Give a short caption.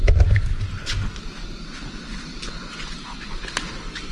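Footsteps scuffing over a rocky cave floor.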